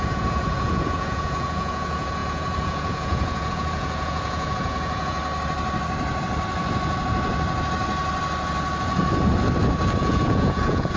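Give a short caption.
Kubota DC-70 combine harvester's diesel engine running under load while it unloads paddy through its auger, with a steady high whine over a low rumble.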